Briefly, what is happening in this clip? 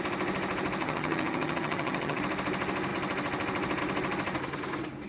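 Four-head Happy commercial embroidery machine stitching logos onto jackets.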